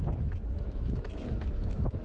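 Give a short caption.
Wind buffeting the microphone during an off-road bicycle ride, with frequent short knocks and rattles from the bike going over a rough trail.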